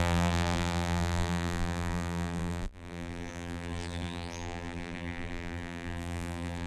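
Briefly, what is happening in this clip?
City bus engine running as the bus pulls away and passes close by.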